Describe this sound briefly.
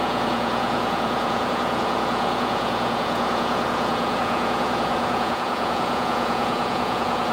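Bucket truck engine running steadily, powering the hydraulics of the aerial boom as it swings the bucket.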